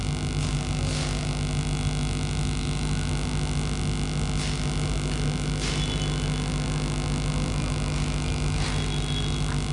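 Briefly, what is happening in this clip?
Steady electrical mains hum and hiss, with a few faint brief scrapes or taps scattered through.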